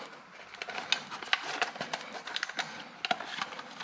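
A plastic air-intake duct and its rubber flange being handled and pushed into place: an irregular run of small clicks, taps and light scrapes of hard plastic and rubber.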